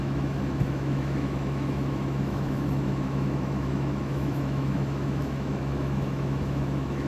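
Steady low hum with an even hiss, unchanging throughout: a constant machine-like drone in the background.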